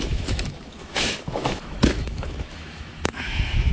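River stones knocking and clacking as they are handled and set down on pebbles to build a stone hearth, with gravel crunching and a few sharp stone-on-stone knocks, the sharpest about three seconds in.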